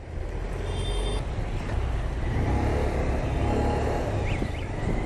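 Motorcycle riding along the road: a steady low engine rumble under a rush of wind and road noise, growing louder over the first second or so as the bike picks up speed.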